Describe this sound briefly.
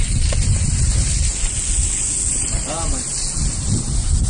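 Water spraying from a hose onto brick and stone steps during wash-down.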